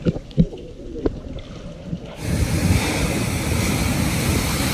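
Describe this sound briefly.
Stones knocking and clattering as waves roll them on a boulder beach.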